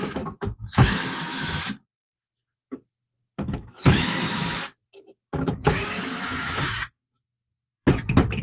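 Cordless electric screwdriver with a Torx T10 bit backing screws out of a printer's plastic housing. It runs in four short bursts of about a second each, with pauses between, and a few light clicks near the end.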